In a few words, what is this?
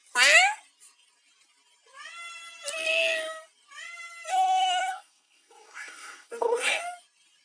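humming voice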